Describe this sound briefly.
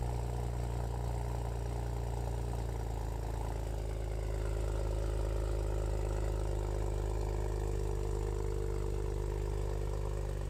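BMW 335i's N54 twin-turbo inline-six idling just after start-up, heard at the tailpipes through a freshly fitted VRSF 3.5-inch stainless catback exhaust with muffler.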